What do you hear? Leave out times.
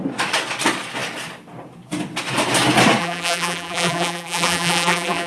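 A person moving about and handling things: irregular rustling and shuffling with a few light knocks and clicks.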